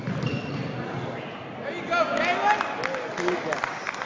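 A basketball being dribbled on a hardwood gym floor: repeated sharp bounces, mixed with short high squeaks and shouting voices from the game.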